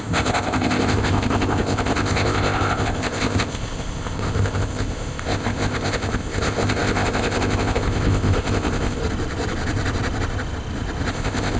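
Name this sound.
pen on paper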